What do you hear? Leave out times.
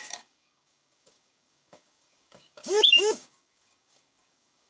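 Light clicks and rattles of wire and small parts being handled and fitted into a small plastic pot, coming in scattered clusters.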